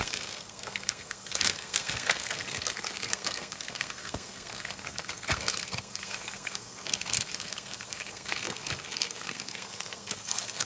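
Plastic zipper freezer bags crinkling and rustling as filled bags of slaw are handled and slid into a larger plastic bag, with scattered sharp crackles throughout.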